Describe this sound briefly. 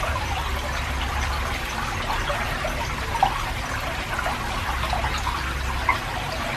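Shallow stream trickling and burbling over rocks between concrete channel walls, with a few brief louder plinks. A low rumble of road traffic from a nearby bridge comes and goes underneath.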